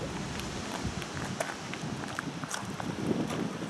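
Footsteps on gravel: faint, irregular crunches and clicks over a steady background hiss.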